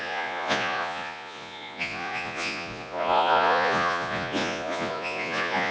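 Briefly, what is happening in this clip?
Floorball game sound in a large sports hall: young players and spectators calling out and shouting over scattered sharp clacks of sticks hitting the plastic ball.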